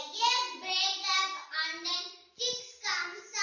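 A young girl singing unaccompanied in short phrases with held notes.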